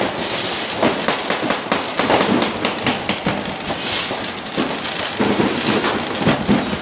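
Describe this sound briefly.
Fireworks going off: a dense, irregular run of bangs from bursting shells over continual crackling.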